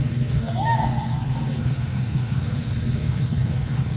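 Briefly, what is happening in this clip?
A steady, high-pitched insect drone over a low, steady rumble.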